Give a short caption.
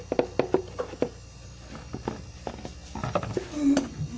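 Plastic drip tray of a refrigerator compressor being pushed into its holder on top of the compressor: a run of irregular plastic clicks, knocks and scrapes.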